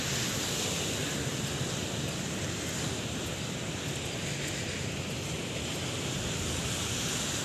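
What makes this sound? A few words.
surf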